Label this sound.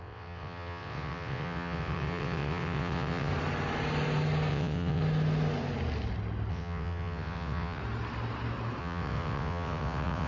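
vehicle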